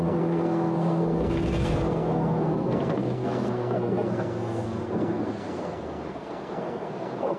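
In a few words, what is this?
motorboat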